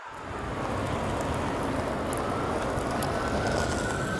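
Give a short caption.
A siren wailing.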